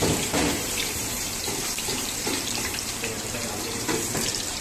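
Boiled chickpeas coated in cornflour and maida deep frying in hot oil: a steady sizzling hiss full of small crackles, as the chickpeas crisp up golden. Two louder cracks come in the first second.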